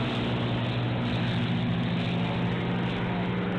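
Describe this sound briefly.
Several race car engines running on the circuit at once, their notes rising and falling as they accelerate and shift.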